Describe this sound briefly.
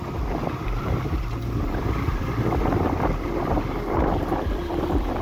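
Wind buffeting the microphone over the steady low drone of a motorcycle engine cruising along a gravel road, with a few brief louder knocks.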